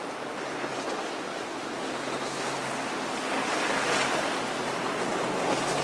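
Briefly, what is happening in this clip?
Center-console fishing boat's outboard engines running at speed with a steady low drone, growing louder as the boat approaches, over the rush of hull spray, water and wind.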